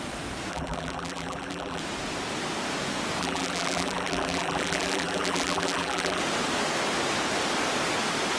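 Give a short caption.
Nugget Falls, a large waterfall, rushing loudly and steadily.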